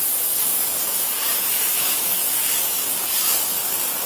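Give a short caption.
Steady high hiss of a pressure washer's water jet spraying a plastic lawn chair, swelling briefly a few times as the jet moves. No engine is heard.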